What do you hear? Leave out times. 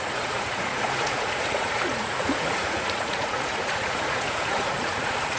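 Stream water running steadily with a rushing, trickling sound.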